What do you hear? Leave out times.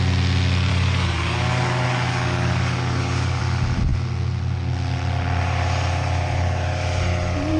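Paramotor engines and propellers running.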